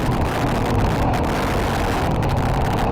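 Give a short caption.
Off-road vehicle engine running loud and continuous as it drives a rough dirt trail, its note rising and falling with the throttle.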